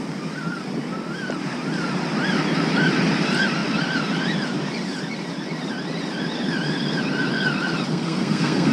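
Surf breaking and washing up a sandy beach, swelling about three seconds in and again near the end, while a spinning reel is cranked to retrieve a heavy line with a fish on it. A wavering high tone runs through the middle.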